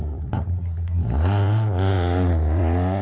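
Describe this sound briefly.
Race car engine at full throttle, climbing in pitch through the gears with quick breaks at each shift.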